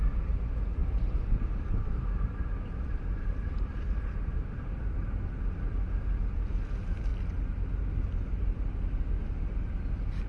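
Steady low rumble of a large container ship and its harbour tug under way, with a faint machinery hum, and wind buffeting the microphone.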